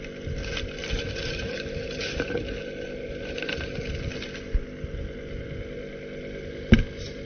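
Rustling handling noise over a steady low hum, with a thump about four and a half seconds in and a sharp, louder knock about six and a half seconds in.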